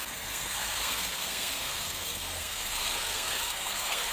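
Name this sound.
water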